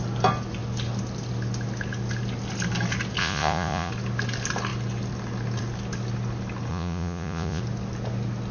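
Creamy alfredo sauce being poured and scraped from a stainless steel frying pan into a pot, with scattered small clicks of a utensil against the pan, over a steady low hum.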